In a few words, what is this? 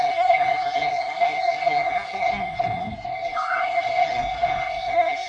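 crossing alarm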